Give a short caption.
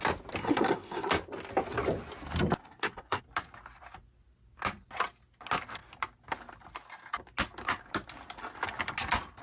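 Scissors snipping and a doll's plastic-windowed cardboard box being opened: irregular sharp clicks, snaps and crinkles of stiff plastic.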